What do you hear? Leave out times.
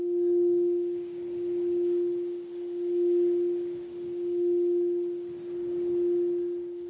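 Singing-bowl drone from a sound-bath track.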